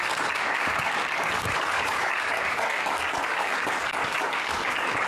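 Lecture audience applauding, a steady patter of many hands clapping.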